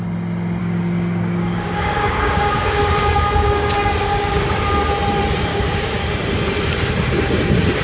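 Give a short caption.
Freight train of covered grain hopper cars rolling past close by, steel wheels clattering and clicking over the rail joints.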